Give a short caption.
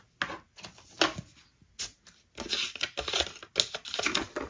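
Paper banknotes rustling and crinkling in short, irregular bursts as bills are flipped through, pulled out and laid onto stacks by hand.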